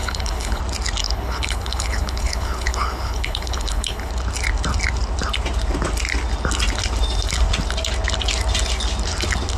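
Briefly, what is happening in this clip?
A small dog chewing and biting on a piece of raw chicken held in a hand, with many short, irregular clicks and crunches of its teeth on the meat.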